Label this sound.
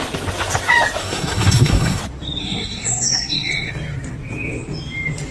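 car paint squeak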